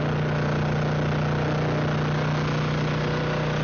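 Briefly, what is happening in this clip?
Honda 1400-watt generator's small four-stroke engine running at a steady speed, with its air filter off. It has just been refilled to the correct oil level after being overfilled, and it runs evenly.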